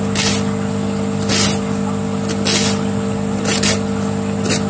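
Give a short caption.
Hand-held vegetable peeler scraping the skin off a raw carrot.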